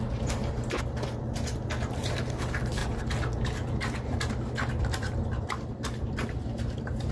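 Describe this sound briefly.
Giant schnauzer puppy eating raw pork stew chunks from a tray: irregular chewing and biting with many sharp clicks and short crunches, over a low steady hum. A brief rising rush of noise comes before the eating starts.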